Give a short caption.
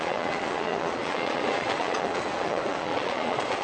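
Freight train cars, multi-level autoracks, rolling past with their wheels clicking over rail joints in a steady clickety-clack.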